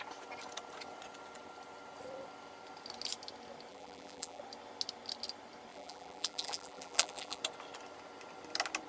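Scattered light clicks and small rattles of an elliptical's handle arm and its screws being handled and fitted by hand, with a cluster about three seconds in and another near the end.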